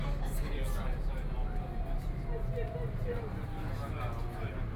Tamsui-Xinyi Line, Taipei City - in the train
inside the MRT Train, Sony PCM D50 + Soundman OKM II
Taipei City, Taiwan